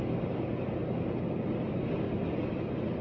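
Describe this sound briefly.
A vehicle running steadily, with an even engine hum and road noise.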